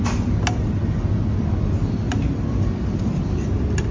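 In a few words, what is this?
tableware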